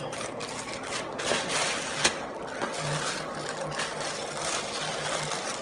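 Thin plastic shopping bag crinkling and rustling under hands pressing and rounding a disc of corn arepa dough, with a few sharper crackles. A faint low hum sits underneath.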